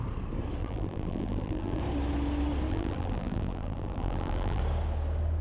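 Road vehicles running close by, a steady low rumble with the noise swelling about one and a half seconds in and again near the end.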